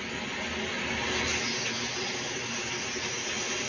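CNC turning lathe running its cycle: the spindle and chuck spinning while a carbide insert turns a metal workpiece, a steady loud machine noise.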